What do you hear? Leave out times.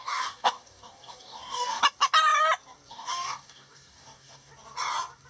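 A flock of chickens clucking and calling while they feed.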